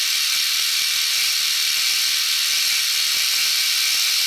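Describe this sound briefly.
Mill spindle at 750 RPM driving a 0.343-inch twist drill through 303 stainless steel: a steady high hiss with a faint whine.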